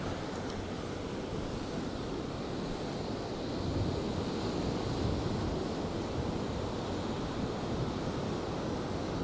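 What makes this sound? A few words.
ocean surf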